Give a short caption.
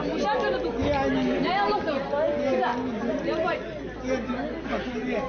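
People talking, several voices overlapping in conversation.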